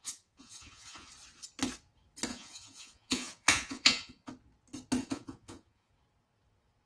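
Stirring spoon scraping and knocking against a stainless steel pot as mashed star gooseberry pulp cooks down in sugar syrup, in a quick irregular run of strokes that stops near the end.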